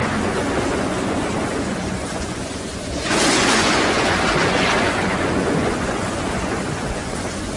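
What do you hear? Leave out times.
Thunderstorm: rain falling steadily under rolling thunder.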